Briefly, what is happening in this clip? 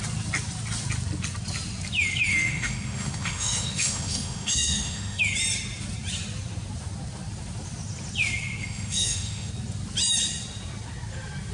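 A bird calling over and over.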